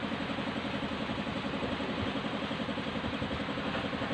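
An engine idling steadily, with a fast, even pulse.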